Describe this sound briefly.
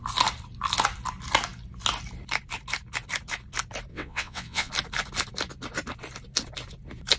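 Close-miked crunching and chewing of fresh cayenne peppers, bitten and chewed one after another in quick, regular crisp crunches.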